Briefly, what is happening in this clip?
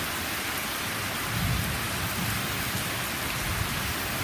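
Steady heavy rain pouring on a stone patio and trees.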